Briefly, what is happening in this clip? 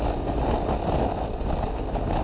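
BMW R1200GS Adventure's boxer twin running through an SC Project GP aftermarket exhaust while riding, over a steady low rumble of wind and road noise.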